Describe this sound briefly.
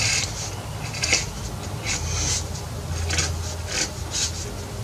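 Hand sanding of a padauk rosette inlaid in an acoustic guitar top.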